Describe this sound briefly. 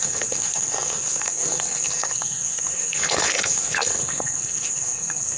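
Water splashing and sloshing in a shallow stream and leaves rustling as hands reach into the water and push through ferns, in irregular bursts. A steady high-pitched insect drone runs underneath.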